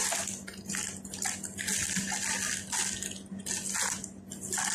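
Clear plastic packaging bags crinkling and rustling in irregular bursts as they are handled and opened.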